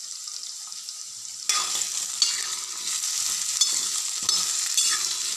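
Cubes of red pumpkin sizzling in hot oil in a steel kadhai. From a little over a second in, a steel spatula stirs and scrapes them around the pan, with repeated sharp clicks of metal on metal.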